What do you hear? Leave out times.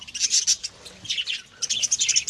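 A flock of caged zebra finches calling.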